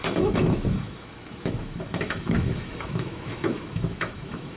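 Small screwdriver probing the emergency-release hole of a locked privacy doorknob, giving irregular sharp metallic clicks and knocks, about eight over a few seconds.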